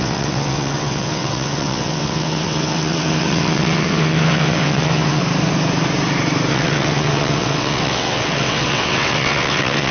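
A motor running steadily with a low drone that swells a little midway.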